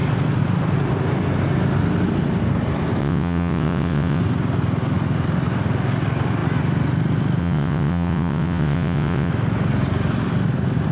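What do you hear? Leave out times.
Motorcycle engine running steadily while riding along in traffic, with a steady rush of wind and road noise and the engines of the surrounding motorcycles.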